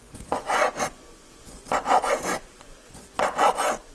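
Large kitchen knife slicing through smoked sausages onto a wooden cutting board: three strokes, each about half a second long and roughly one and a half seconds apart.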